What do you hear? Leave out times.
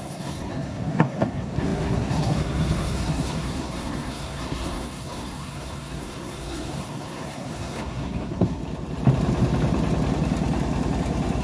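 Homemade bandsaw mill sawing old teak: the engine that drives it runs steadily under the hiss of the blade cutting the wood.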